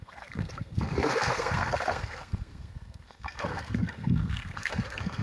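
A fish thrashing and splashing at the surface of shallow river water, in irregular bursts, as it is pulled in and grabbed by hand. Wind rumbles on the microphone underneath.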